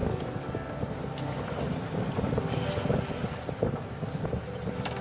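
Small open fishing boat's motor running at sea, with wind buffeting the microphone and water rushing along the hull.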